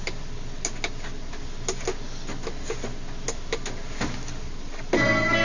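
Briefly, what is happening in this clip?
Irregular light taps and clicks of small hands striking the rubber pads and buttons of a Native Instruments Maschine drum-pad controller.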